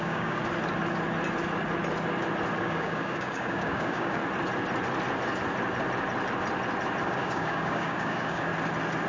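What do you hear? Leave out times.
Automatic napkin folding and packaging machine running: a steady, even mechanical hum with a few constant tones, from the conveyors and flow-wrapper working continuously.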